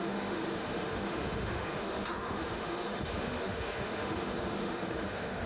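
Hafco Metalmaster BS-7L horizontal metal-cutting band saw running steadily with no workpiece: a motor and gearbox hum under the whir of the moving blade. A single light click about two seconds in.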